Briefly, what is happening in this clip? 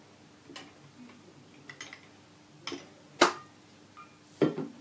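Porcelain teaware clinking: a handful of sharp, irregular clinks of cups and lid being handled while the tea is brewed.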